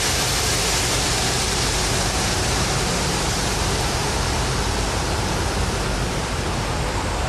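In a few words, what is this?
jackhammer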